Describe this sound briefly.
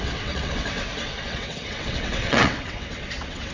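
Garage demolition.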